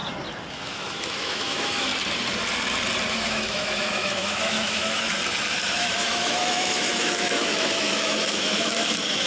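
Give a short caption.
N gauge model tank locomotive running along the track.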